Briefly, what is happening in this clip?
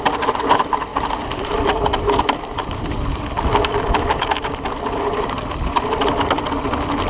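Mountain bike descending a rough trail: continuous rattling and clatter of the bike, with the tyres crunching over dry leaves, stones and gravel.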